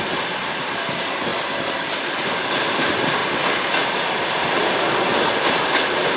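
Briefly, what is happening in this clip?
Wheels of a passenger train carriage clattering over the rail joints as the train pulls out of the station, heard from inside the carriage.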